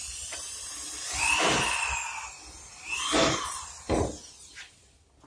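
Cordless drill-driver running in two bursts, driving screws into an MDF cabinet: a longer run whose pitch rises then sags, then a shorter one that spins up and winds down. A single knock follows a little after three and a half seconds in.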